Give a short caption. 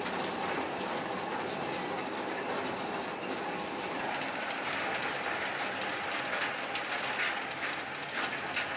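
Arecanut (betel nut) de-husker machine running.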